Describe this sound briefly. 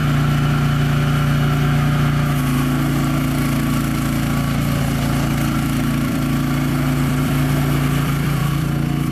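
TOFT12 mini excavator's engine running steadily while its boom, arm and bucket are worked hydraulically.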